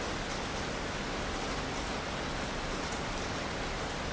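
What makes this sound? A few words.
rain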